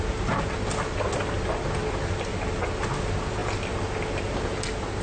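Close-up eating sounds: a person chewing a mouthful of spicy pork curry and rice eaten by hand, with scattered soft wet clicks and smacks, over a faint steady hum.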